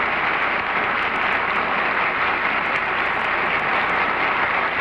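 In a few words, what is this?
applause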